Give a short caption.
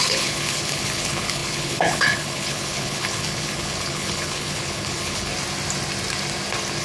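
Chopped onions sizzling in melted ghee in a stainless-steel pot as they are softened, stirred with a spoon that scrapes and clicks against the pot.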